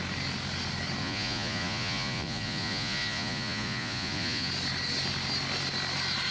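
Jet engines of a twin-engine Boeing 757 airliner running at low taxi power as it turns onto the runway: a steady high-pitched whine over a low rumble, growing slightly louder near the end.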